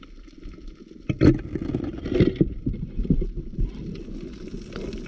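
Muffled water noise picked up by a camera held underwater, with several dull knocks, the loudest about a second in.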